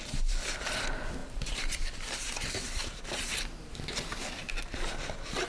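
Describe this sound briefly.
Cardstock rustling, scraping and creasing as a folded twist-and-pop paper card is worked open and closed by hand.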